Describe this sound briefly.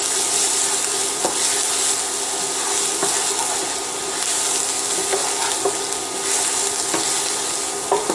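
Crushed garlic sizzling as it fries in vegetable oil in a nonstick pan, stirred with a wooden spatula that knocks and scrapes lightly against the pan now and then.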